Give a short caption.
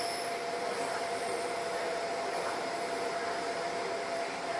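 Seoul Metro Line 9 train running, heard from inside a passenger car: a steady rolling noise with a constant whine throughout.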